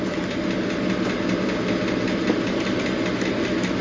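A shop machine's motor running steadily with a low, even hum, with a click right at the start.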